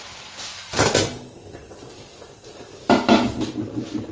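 Stainless steel pressure cooker's lid lifted off and set down: a short hiss about a second in, then a sharp metal clank about three seconds in, the loudest sound, with the water inside the pot boiling.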